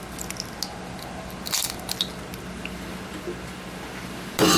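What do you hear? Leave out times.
Eggs being cracked and separated by hand over bowls.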